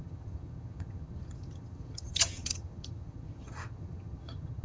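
A few short, quiet scrapes and clicks of a small plastic bottle of iron filings being handled and tipped over a measuring spoon, with a quick cluster of them about halfway through.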